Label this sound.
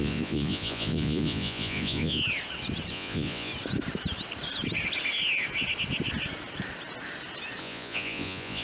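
bird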